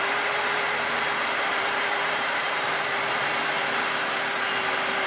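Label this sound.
circular saw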